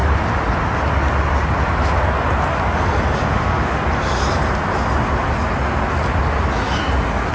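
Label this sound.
outdoor ambience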